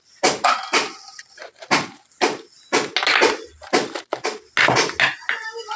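A hammer striking giant land snail shells on a plastic sheet over concrete, cracking them open: a series of sharp knocks and cracks at irregular intervals, some in quick clusters.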